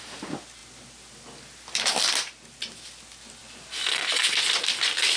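Paper rustling: a short rustle of playing cards being handled, then comic-book pages flipped and flapping, a dense crackly rustle from about four seconds in.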